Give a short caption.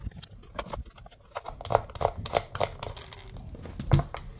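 Small hand screwdriver turning Torx screws out of a plastic cordless-drill battery case.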